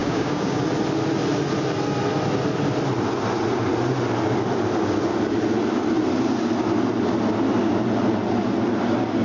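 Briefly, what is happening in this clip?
Engines of a field of sidecar motocross outfits.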